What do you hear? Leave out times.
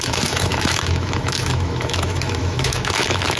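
The plastic wrapper of an Ottogi Sesame Ramen instant-noodle packet crinkles and rustles in irregular bursts as it is handled and opened. A few sharp knocks come later, over a steady low hum.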